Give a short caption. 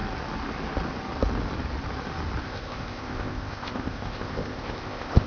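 Heavy monsoon rain pouring steadily, an even hiss.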